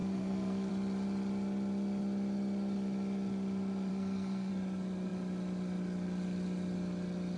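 Jeep's engine running at high, steady revs under load as the Jeep ploughs slowly through deep mud.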